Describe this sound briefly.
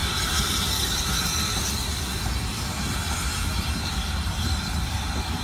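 Steam train.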